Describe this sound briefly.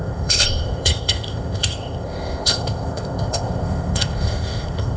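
Scattered sharp metallic clinks and clanks, a dozen or so, from hand tools and steel hitch parts: a ratchet and breaker bar knocking against a tractor's three-point hitch as a telescoping draft link is fitted. A low steady hum runs underneath.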